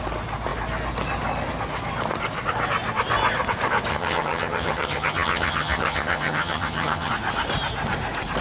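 A dog panting hard, in quick, evenly repeating breaths.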